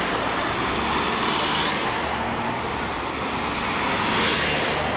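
Convoy vans driving past on the road, their engine and tyre noise swelling as a van goes by close and another approaches.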